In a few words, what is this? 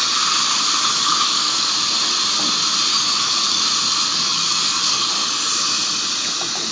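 dental suction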